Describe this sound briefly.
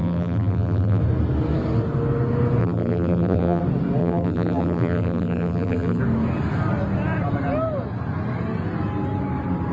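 A field of four- and six-cylinder enduro race cars running laps together, their engines rising and falling in pitch as they pass, over a steady crowd murmur.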